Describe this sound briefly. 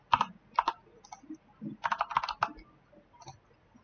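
Computer keyboard typing.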